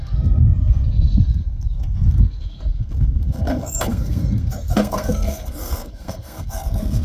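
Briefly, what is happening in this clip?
Several short animal calls, typical of farm livestock, over a steady low rumble.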